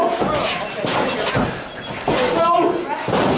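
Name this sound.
wrestling impacts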